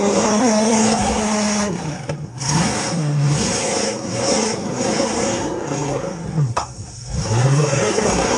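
Demolition derby car's engine revving hard from inside the gutted cabin. It holds steady for about two seconds, then revs up and down several times in quick succession, with a longer climb near the end.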